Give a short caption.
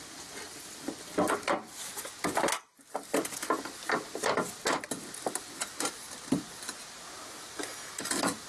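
Steel running-board mounting bracket being fitted over mounting studs under a pickup, clinking and scraping against the metal as it is worked into place: a string of irregular light knocks and clicks.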